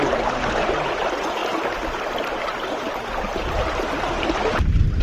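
Steady rush of flowing river water, an even hiss. Near the end it cuts off suddenly and a low rumble takes over.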